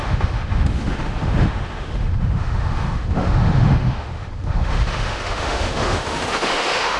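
Wind buffeting the action camera's microphone during a ski run, mixed with the hiss of skis sliding over snow. The ski hiss swells about five and a half to six and a half seconds in as the skier skids to a stop, then fades near the end.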